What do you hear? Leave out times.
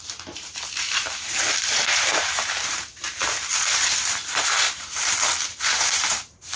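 Plastic bubble wrap crinkling and rustling as hands handle and squeeze a wrapped book, in irregular spurts with two short pauses.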